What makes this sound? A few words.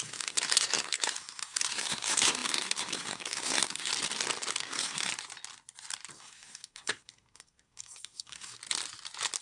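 foil wrapper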